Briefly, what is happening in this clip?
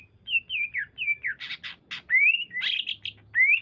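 Caged male greater green leafbird (cucak ijo) singing: loud bouts of short, sharp rising whistles and rapid chirps, broken by brief pauses.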